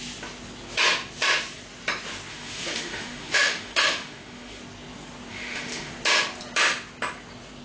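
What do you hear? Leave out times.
A large knife striking a whole coconut shell to crack it open.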